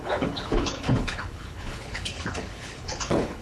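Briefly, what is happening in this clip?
Scattered rustles, knocks and bumps of household objects being handled and put away, with faint indistinct voices.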